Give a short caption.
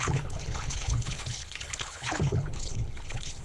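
Canoe being paddled, heard through a GoPro mounted on the boat: water rushing along the hull, a low rumble of hull vibration carried through the camera mount, and frequent sharp knocks, typical of the paddle bumping the gunwale.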